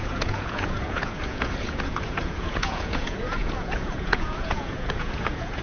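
Inline skates rolling and clacking on asphalt, many short sharp clicks scattered through, with indistinct voices of people chatting in the background.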